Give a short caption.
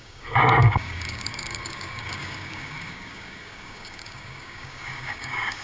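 Steady wind and water noise aboard a small boat at sea.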